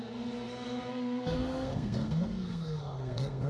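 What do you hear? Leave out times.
Rally car engine held at high revs as the car approaches.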